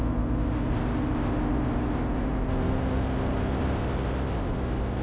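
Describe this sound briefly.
A vehicle driving along a road: engine running under steady road noise.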